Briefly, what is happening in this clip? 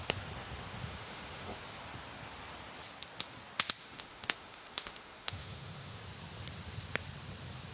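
Wood campfire crackling: scattered sharp pops.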